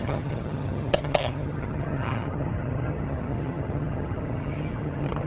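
Wind buffeting the microphone over the steady wash of ocean surf, with a few sharp clicks, the loudest about a second in.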